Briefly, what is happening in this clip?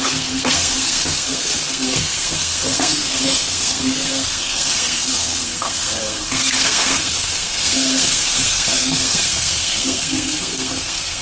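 Red chilli pickle masala frying in oil in a pan, sizzling steadily, while a spatula scrapes and stirs it.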